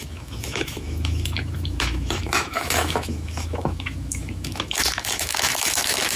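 Close-up chewing of a mouthful of fruit: scattered mouth clicks and wet smacks, then a dense run of crunchy, crackly chewing about four and a half seconds in.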